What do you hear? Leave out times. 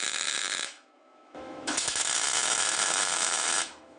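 MIG welding arc crackling as a steel track bar bracket is welded onto the axle tube. There are two welds.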